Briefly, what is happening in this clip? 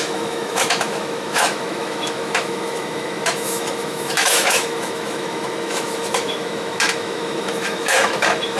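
Irregular clicks, taps and clatter of hands fitting the top cover back onto a rackmount UPS battery pack, over a steady hum.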